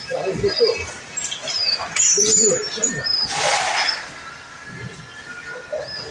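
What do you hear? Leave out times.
Small birds chirping in short high notes, with people talking in the background.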